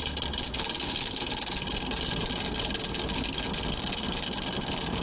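Small homemade magnet motor spinning fast, switched by a homemade paper-clip reed switch, making a steady, rapid rattling buzz. The switch is set close to the rotor magnets, which runs the motor at its higher speed.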